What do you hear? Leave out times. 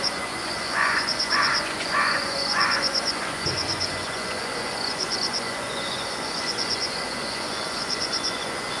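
Outdoor ambience of insects chirping in short pulsed trains, repeating over and over above a steady faint hiss.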